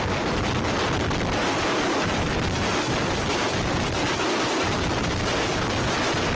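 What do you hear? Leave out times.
A jamab troupe of frame drums beaten together in a fast, continuous ensemble. It is very loud and overloads the phone microphone into a dense, distorted wash.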